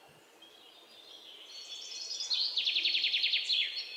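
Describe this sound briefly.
Birds calling.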